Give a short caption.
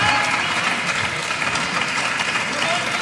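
A table tennis rally.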